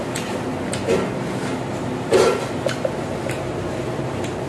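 Close-miked eating of battered fried squid rings: irregular soft crunches and wet mouth clicks, with the loudest a little past halfway.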